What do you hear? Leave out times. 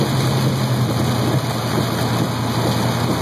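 Rain hitting a moving car, heard from inside the cabin as a steady hiss, with the car's low running hum of engine and wet road underneath.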